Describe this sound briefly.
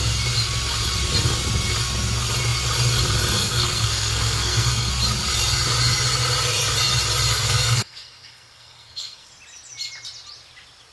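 Cordless drill spinning a wire wheel brush against rusty cast iron, scouring rust off an old waffle iron plate: a steady motor hum under a harsh scratching of the wire bristles.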